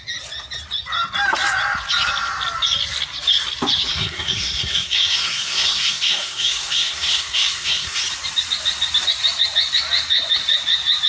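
A high, rapidly pulsed animal call: trains of quick, evenly spaced notes, loudest and most regular a little past the middle, with a couple of dull low knocks underneath.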